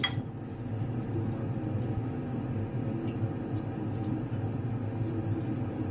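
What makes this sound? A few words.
spoon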